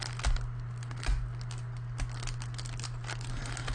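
Plastic wrapper of a tube of rice cakes being torn open and crinkled by hand: scattered crackles, with two louder snaps about half a second and a little over a second in.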